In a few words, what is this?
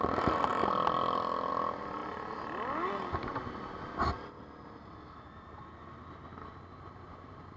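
motorcycle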